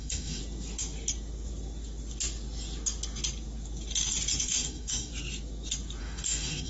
Sound effects > Objects / House appliances
FOODCook-Samsung Galaxy Smartphone, MCU Potato Peeler, Peel Potato Nicholas Judy TDC
A potato peeler peeling a potato.